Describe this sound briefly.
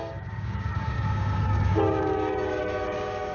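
CSX freight diesel locomotive passing close with a double-stack container train, its air horn sounding two long blasts with a short break between them.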